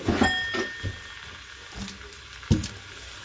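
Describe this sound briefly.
Metal kitchen utensils clinking against pots.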